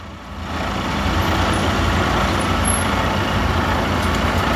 Sound effects > Vehicles
Bus sound in tampere hervanta finland